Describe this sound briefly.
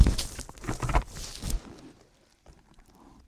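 Close-up handling noise on a lavalier microphone.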